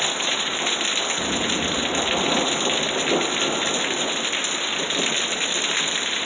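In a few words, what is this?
rain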